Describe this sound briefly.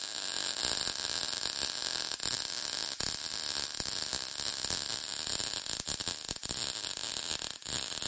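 Wire-feed welder arc crackling steadily as a bead is laid on a steel angle-iron seat bracket.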